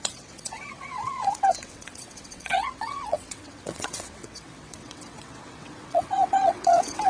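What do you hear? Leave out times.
Domestic cat making short, wavering mews and chirps with its face in the food bowl.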